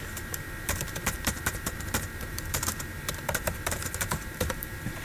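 Typing on a computer keyboard: a run of soft, irregular key clicks.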